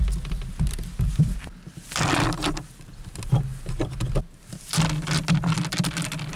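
Loose rocks handled on a platform of round wooden poles: low thumps, then a short clatter of stones tipped onto the poles about two seconds in. From about five seconds come repeated sharp clacks of stone knocking on stone as they are stacked by hand.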